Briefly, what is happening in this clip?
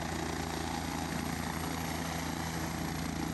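Air ambulance helicopter hovering low, its rotor blades and engines running steadily.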